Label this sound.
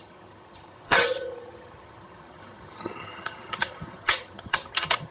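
air rifle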